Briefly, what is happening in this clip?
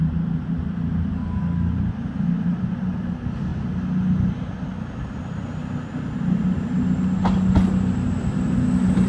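Class 220 Voyager diesel-electric multiple unit running past along the platform.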